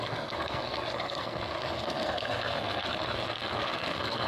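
Pot of rice boiling in its water: a steady bubbling hiss with many small pops.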